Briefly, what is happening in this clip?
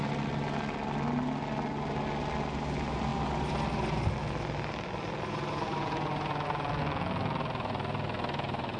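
Police helicopter running overhead, its sound slowly swelling and fading in sweeps, over the low running of vehicle engines on the street with a few short revs.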